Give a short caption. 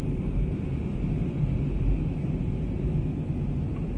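Steady low rumble of a jet airliner's engines and rushing air, heard inside the passenger cabin as the plane descends.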